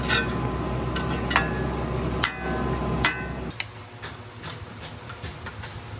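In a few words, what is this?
hammer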